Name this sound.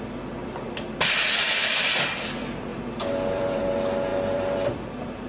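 steam wand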